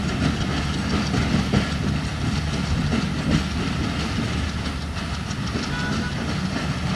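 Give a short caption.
Broad-gauge passenger train coaches rolling away over the rails, their wheels clattering along the track, the sound slowly fading as the train recedes.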